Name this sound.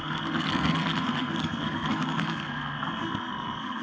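race car engine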